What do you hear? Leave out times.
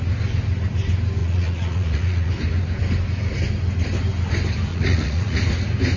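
CSX freight train's open-top hopper cars rolling past on the rails, a loud, steady low rumble of wheels on track.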